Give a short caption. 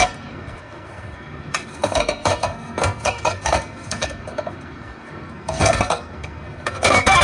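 Chrome parts of a slow juicer being handled and fitted together: scattered clinks and knocks of metal on metal in several clusters.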